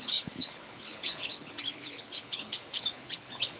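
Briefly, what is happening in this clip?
Small aviary birds, finches and canaries, chirping busily: many short, high calls tumbling one after another without a break.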